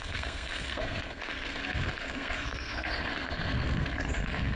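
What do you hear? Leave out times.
Mountain bike rolling along a dirt trail: tyres on the ground and the bike rattling and clicking over bumps, with a low rumble of wind on the microphone.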